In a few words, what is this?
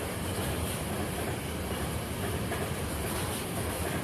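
freight train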